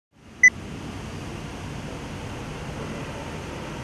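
A single short, high countdown-leader beep about half a second in, then a steady outdoor background hiss and low rumble that fades in and holds.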